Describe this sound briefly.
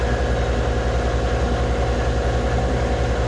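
A machine running steadily with a fast, even low throb, like an engine at idle.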